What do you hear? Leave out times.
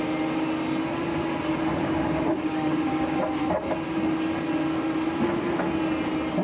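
Doosan DX225LCA crawler excavator's diesel engine running steadily under load, with several scattered knocks and scrapes, most of them in the first two thirds, as the bucket digs into rocky soil.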